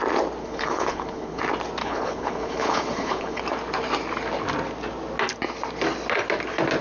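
Biting into and chewing a piece of steamed corn on the cob, close to the mic: soft wet crunching and mouth clicks. A cluster of sharper clicks and taps comes near the end.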